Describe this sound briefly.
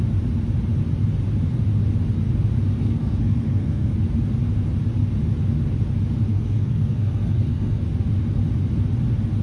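Steady low rumble of jet airliner cabin noise, engines and rushing airflow heard from a window seat, during the descent toward landing.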